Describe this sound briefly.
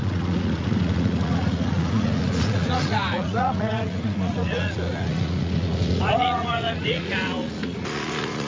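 Off-road truck engines revving up and falling back again and again, over the voices of people talking.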